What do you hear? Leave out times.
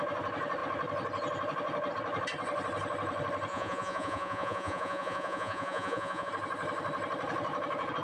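Tyre-shop machinery running steadily, a motor sound with a fast, even pulsing beat that carries on without a break.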